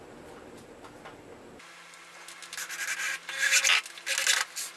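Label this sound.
electric drill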